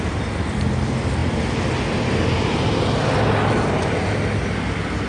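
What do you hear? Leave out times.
Road traffic.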